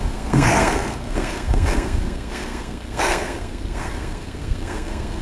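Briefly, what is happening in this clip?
A person close to the microphone sniffing and breathing: a run of short noisy sniffs.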